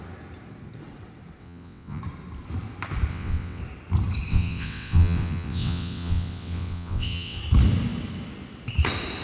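Badminton doubles rally on a wooden court, starting about one and a half seconds in: rackets strike a nylon shuttlecock with sharp pops, players' feet thud on the boards, and shoe soles squeak briefly as they move and lunge.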